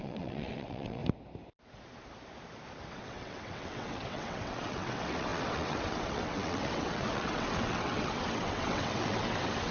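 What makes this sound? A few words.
river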